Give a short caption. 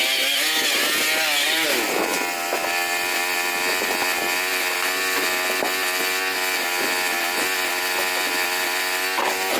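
A lawnmower motor running steadily, its pitch shifting a few times.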